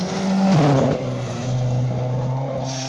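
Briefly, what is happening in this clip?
Rally car engine at full throttle as the car approaches along the stage.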